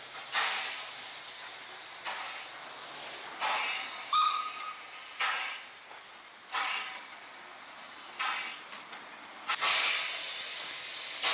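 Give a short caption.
0-6-0 saddle-tank steam locomotive working slowly.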